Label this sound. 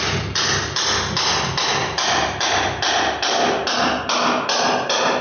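hammer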